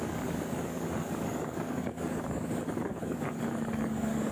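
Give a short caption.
Boat engine running steadily under way, with wind buffeting the microphone.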